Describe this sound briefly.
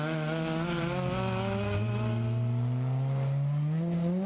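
Rally car engines at full throttle through a hairpin: a Ford Fiesta rally car accelerates out of the corner and away, its revs climbing and dropping with each gear change, with a short tyre squeal.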